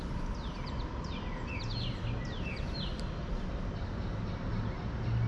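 A bird singing a run of quick, high, downward-sliding notes over a steady low rumble.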